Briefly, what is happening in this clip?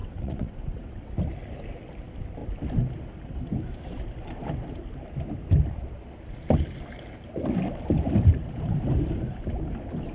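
Water slapping against the hull of a small boat rocking at sea, an irregular low rumble with scattered knocks and bumps.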